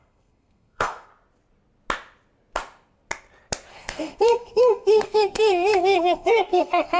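Hand clapping that starts with slow single claps and speeds up to fast clapping. From about four seconds in, warbling monkey-like hooting joins the clapping, its pitch wobbling up and down, in a mocking imitation of a monkey.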